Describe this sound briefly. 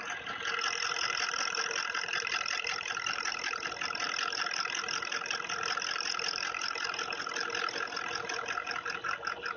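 A 1958 South Bend metal lathe runs on power feed, its motor and gearing giving a steady hum and rattle, while the tool cuts a spinning half-inch Lexan disc.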